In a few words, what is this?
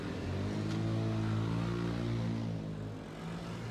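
motor scooter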